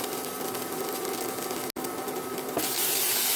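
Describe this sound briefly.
Diced onion, red bell pepper and garlic sizzling in hot oil in a pan, with a spatula stirring through them and now and then clicking against the pan.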